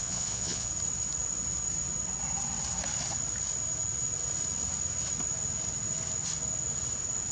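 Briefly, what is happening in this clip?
Steady high-pitched insect drone, with a few short rustles and clicks in dry leaf litter.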